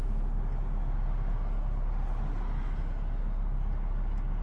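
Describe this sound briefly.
Car engine idling, heard from inside the cabin as a steady low hum.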